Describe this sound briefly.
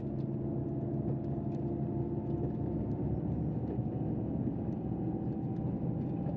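Steady running noise inside a JR Hokkaido KiHa 281 series diesel express railcar: the diesel engine's drone and the rumble of the wheels on the rails, with engine tones that climb slowly in pitch several times.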